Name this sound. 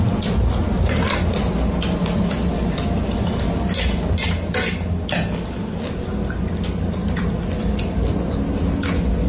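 cutlery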